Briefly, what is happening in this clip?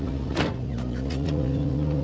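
Supercharged 2007 Chevrolet Cobalt SS's four-cylinder accelerating hard.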